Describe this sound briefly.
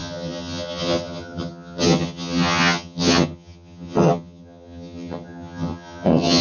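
A wooden screeding piece scraping over damp sand-and-cement mortar along the edge of a long metal form, in repeated separate strokes.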